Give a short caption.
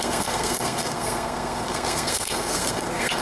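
Torque wrench set to 35 N·m tightening brake caliper guide bolts: scattered, irregular metal clicks and ticks.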